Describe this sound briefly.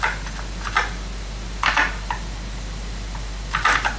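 Keys being pressed on a Commodore SX-64's detachable keyboard.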